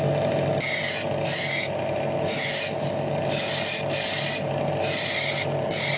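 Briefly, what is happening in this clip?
Paint spraying onto small diecast model parts: a string of short hissing bursts.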